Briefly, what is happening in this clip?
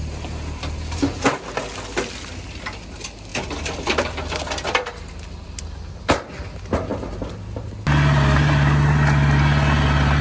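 Heavy earthmoving machinery at work: a low engine drone with many sharp clanks and knocks of metal and rock. The sound shifts abruptly a few times.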